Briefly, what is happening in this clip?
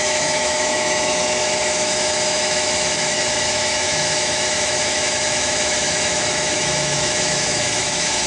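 A steady mechanical hum with several held tones over an even hiss, unchanging throughout.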